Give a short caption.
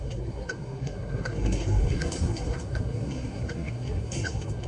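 Low road rumble inside a car driving over cobblestones.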